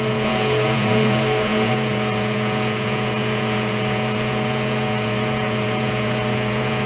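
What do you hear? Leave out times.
Aerochute powered-parachute microlight's engine and propeller running steadily in flight, with wind hiss.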